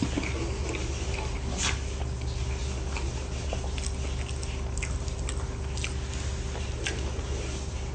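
Close-miked chewing and biting of soboro bread, with scattered crisp crackles from its crumbly streusel topping. A steady low hum runs underneath.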